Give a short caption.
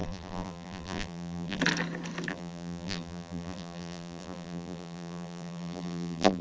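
Small waves lapping and slapping against a plastic sit-on-top kayak's hull.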